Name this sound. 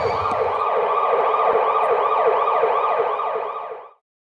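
siren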